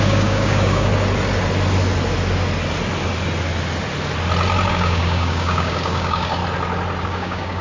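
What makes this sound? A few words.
engine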